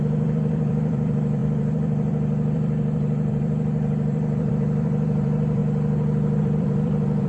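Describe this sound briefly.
Caterpillar diesel engine of a Peterbilt 389 semi truck running at a steady speed, a loud even drone.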